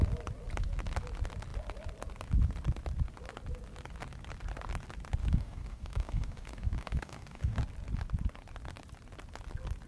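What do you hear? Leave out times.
Rain falling, with scattered ticks of drops, heard through a phone's microphone. Irregular low thumps on the microphone come and go.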